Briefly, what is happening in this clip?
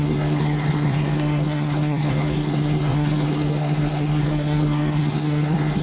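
Steady interior noise of a Hamburg S-Bahn BR 471 electric multiple-unit car: a constant low hum with a couple of higher tones over a rushing noise and uneven low rumble.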